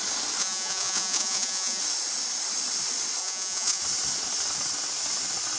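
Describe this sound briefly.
CNC cutting torch cutting through steel plate, a loud steady hiss of the cutting jet.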